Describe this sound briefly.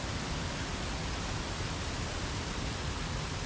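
Water pouring over the Sycamore Mills dam on Ridley Creek, running high after heavy rain: a loud, steady rush.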